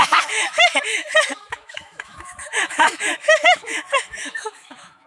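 Men laughing in quick repeated bursts mixed with short calls, in two spells: one in the first second and a half, another from about three seconds in.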